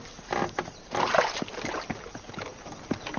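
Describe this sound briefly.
Farmyard ambience of scattered knocks and clatter from work around a wooden cart, with horse hoofbeats.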